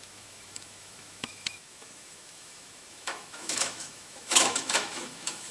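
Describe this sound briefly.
A metal board being worked out of an SGI Altix 4700 blade chassis: a few light clicks.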